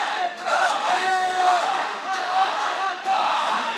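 Crowd chanting a fighter's name over and over, many voices shouting together; the audience is going crazy.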